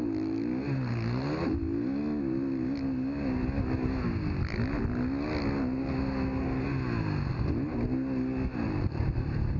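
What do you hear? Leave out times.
Motocross dirt bike engine heard up close from on the bike, revving up and down continuously as the rider accelerates and backs off through the track's jumps and turns.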